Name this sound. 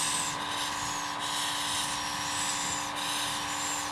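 steam crane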